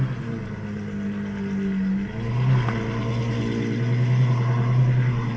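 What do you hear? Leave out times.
Novitec-tuned Ferrari 812 Superfast's naturally aspirated V12 pulling away at low speed. Repeated throttle blips make the pitch rise and fall.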